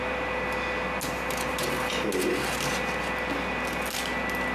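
Hands rubbing and tapping over a shrink-wrapped cardboard box: a few short scrapes and crinkles of the plastic film, about a second apart, over a steady background hum.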